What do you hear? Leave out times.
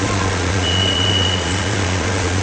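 Madrid Metro line 10 train standing at the platform with its doors open, its on-board equipment humming steadily and low.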